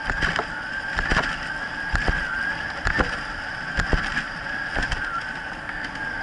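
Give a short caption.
Wheeled dog-sled rig rolling fast over a bumpy dirt track behind a running dog team, with frequent irregular knocks and rattles from the frame and a steady, slightly wavering high whine.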